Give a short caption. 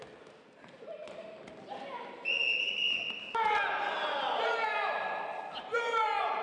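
Players shouting, yelling and screaming through a dodgeball game, with two high held screams, while rubber playground balls bounce and smack on the hardwood gym floor. It all echoes in the large hall.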